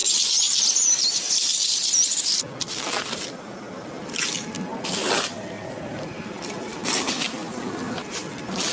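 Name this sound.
straw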